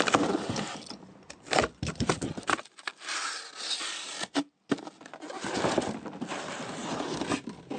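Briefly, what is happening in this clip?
Shrink-wrapped cardboard hobby boxes of trading cards being handled, slid and stacked by hand: irregular scraping with sharp knocks and clicks.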